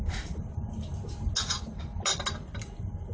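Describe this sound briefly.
A moving passenger train heard from inside the carriage: a steady low rumble, with irregular sharp clicks and rattles.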